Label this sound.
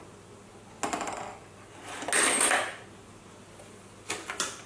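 coins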